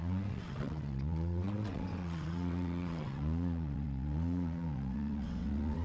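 Side-by-side UTV engine running at low revs while rock crawling, its pitch rising and falling about once a second with short pulses of throttle.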